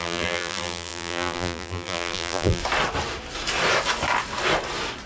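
A spoon stirring and folding chunky cookie dough with oats, chocolate chips and M&Ms in a mixing bowl: irregular scraping and squishing with small clicks, and one duller knock about two and a half seconds in.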